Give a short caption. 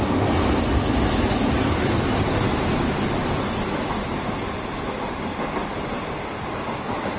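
A DF11 diesel-electric locomotive hauling a train of 25Z passenger coaches runs past.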